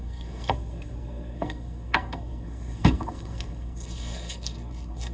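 A table knife cutting a stick of butter into pieces, with a few sharp clicks and knocks of the knife, the loudest about two and a half seconds in, and a soft rubbing hiss near the end.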